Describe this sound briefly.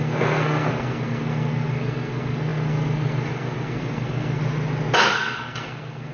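Metal parts of a stainless-steel band saw being fitted back together by hand: scattered knocks and clanks.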